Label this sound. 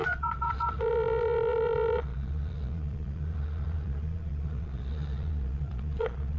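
telephone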